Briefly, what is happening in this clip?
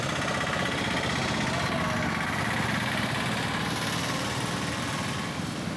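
Steady road traffic noise with small engines running close by, from motor scooters and motorbikes on the road beside the river.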